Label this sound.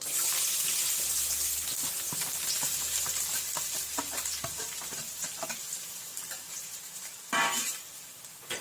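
frying onions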